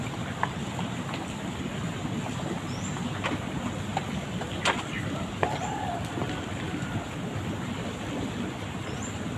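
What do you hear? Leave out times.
Steady rain falling on water, leaves and pavement, making an even hiss.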